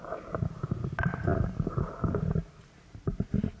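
Handling noise from a table microphone being lifted and passed along: a run of low bumps and rubbing with one sharper click about a second in. It settles briefly near the three-second mark, then a few light knocks follow.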